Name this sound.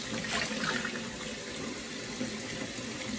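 water tap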